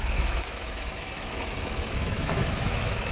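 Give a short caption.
Street traffic.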